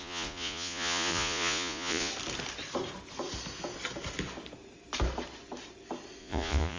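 Cardboard box flaps and clear plastic packaging rustling and crinkling as they are handled, with a few sharp knocks in the second half.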